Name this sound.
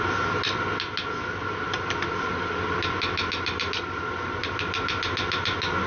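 wire tapping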